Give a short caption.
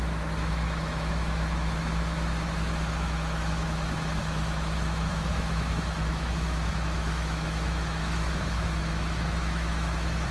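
Heavy diesel engines of a forage harvester and the John Deere tractor running alongside it under steady load, with the hiss of chopped grass being blown into the trailer.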